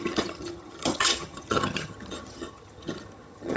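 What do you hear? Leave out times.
Small metal tools clicking and clinking irregularly against a computer power supply's circuit board while a capacitor is being removed, with a faint steady hum that comes and goes.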